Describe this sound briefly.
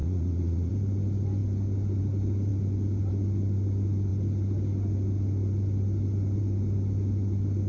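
Steady low drone of an ATR 72-600 turboprop's propellers and engines, heard inside the passenger cabin, with a constant hum and the rush of air around the fuselage.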